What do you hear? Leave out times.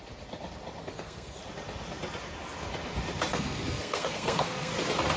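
JR 8000 series electric express train passing, rising as it approaches and easing off as it goes.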